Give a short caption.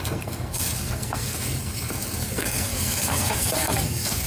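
Handling noises at a store checkout counter: scattered knocks, clicks and rustles of items being picked up and set down, over a steady low hum.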